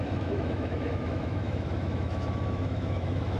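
Honda Crosstourer's V4 engine idling steadily, an even low hum with a fine regular pulse.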